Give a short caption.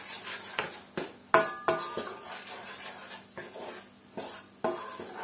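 Wooden spatula stirring and scraping scrambled eggs in a nonstick wok, with frequent irregular taps and knocks against the pan over a light sizzle.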